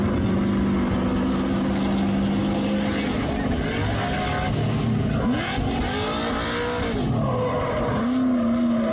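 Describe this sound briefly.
Drift cars' engines revving hard, their pitch rising and falling over and over, with tyre squeal as the cars slide sideways through the corners on spinning rear wheels.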